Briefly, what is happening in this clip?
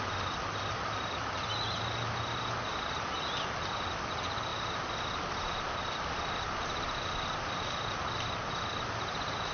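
Steady rain falling.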